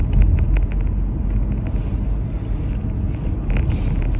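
Steady low rumble of a car being driven, engine and road noise heard from inside the cabin, with a few faint clicks.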